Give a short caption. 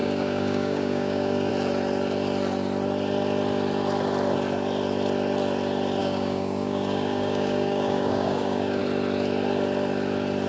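Petrol walk-behind rotary lawn mower engine running at a steady speed as the mower is pushed along, lightly topping the lawn.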